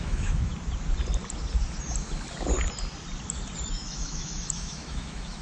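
Wind buffeting the microphone and small waves lapping around a boat on open water, with faint bird chirps about halfway through.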